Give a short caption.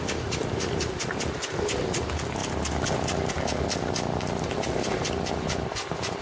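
Kitten suckling on a shirt.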